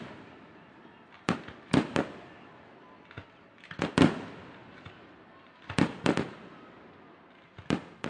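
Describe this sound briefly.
Aerial fireworks display: a series of sharp bangs from shells bursting, often two or three close together, each with a trailing echo.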